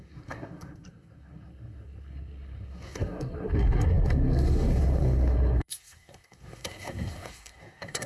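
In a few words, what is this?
car keys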